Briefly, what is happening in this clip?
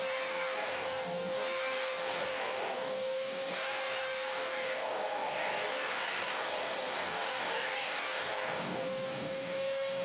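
Vacuum cleaner running steadily with a constant whine, its floor nozzle drawn back and forth over a long-haired cat's fur, so the rush of air changes a little with each stroke.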